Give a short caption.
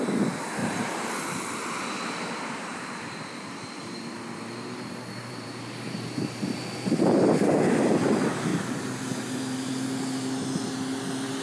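Jet airliner engines running at an airport apron: a steady hum with a faint high whine.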